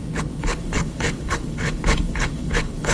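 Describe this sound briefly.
Foam wedge sponge dabbing and rubbing paint onto a small textured canvas.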